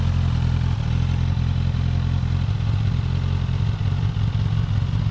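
Suzuki GSX-S1000 inline-four engine idling steadily through its stock exhaust, shortly after being started.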